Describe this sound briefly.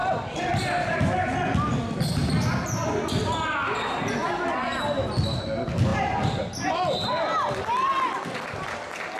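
Basketball game in a hardwood-floored gym: a ball bouncing on the court amid players' and spectators' shouts and voices.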